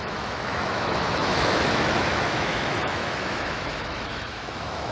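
Surf breaking on the shore mixed with wind on the microphone: a steady rushing noise that swells about two seconds in and eases slightly near the end.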